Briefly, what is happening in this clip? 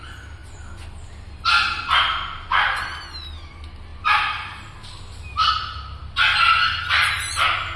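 Young animals crying: short, high-pitched calls in clusters of several at a time.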